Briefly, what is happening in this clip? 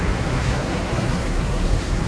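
Heavy splashing and churning of pool water as a person thrashes about in it.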